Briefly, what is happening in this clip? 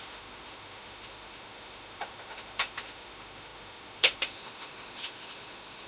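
Scattered light clicks and knocks of someone rummaging for an SD card.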